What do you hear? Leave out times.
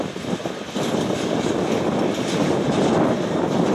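Sliding-wall freight wagons (Habis) rolling slowly along the track, a steady rumble of wheels on rail with some clicking over the rail joints.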